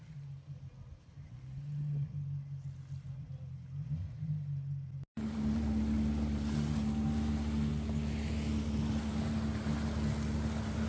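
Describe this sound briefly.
Jet ski engine running steadily at speed.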